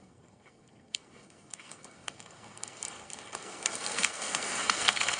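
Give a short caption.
A felled pine tree that had been hung up in two neighbouring trees breaks free and falls.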